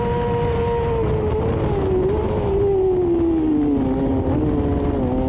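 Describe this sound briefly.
British Superbike engine at race pace, heard from an onboard camera over rushing wind.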